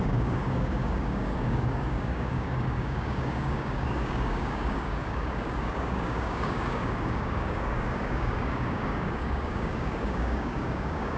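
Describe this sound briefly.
Steady low rumble of background traffic noise, with no distinct events.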